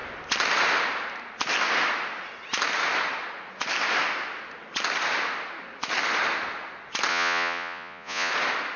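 A long whip being cracked over and over, nine sharp cracks about one a second, each followed by a fading echo.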